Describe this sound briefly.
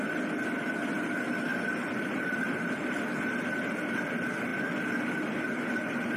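Steady drone of a car ferry's engines and machinery heard from the deck, with a constant high whine over a low hum.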